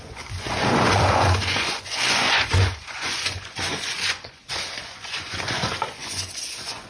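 Gloved hand squeezing and swishing a wet clump of powder in sudsy water in a sink, an irregular wet rubbing and sloshing with a sharp click about two and a half seconds in.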